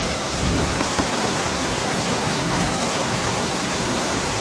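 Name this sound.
thunderstorm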